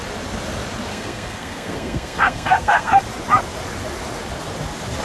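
A dog barking five times in quick succession, short high barks about two seconds in, over the steady wash of wind and surf.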